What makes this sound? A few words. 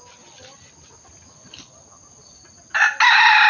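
junglefowl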